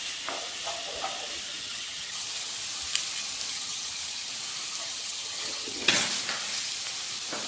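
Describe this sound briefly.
Chopped onions, carrots and tomato sizzling in oil in a non-stick frying pan, stirred and scraped with a wooden spatula in short bursts.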